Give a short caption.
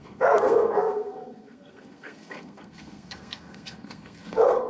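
A dog barking.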